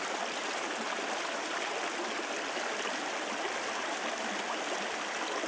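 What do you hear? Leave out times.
Creek water running steadily over rocks and between shallow rock pools.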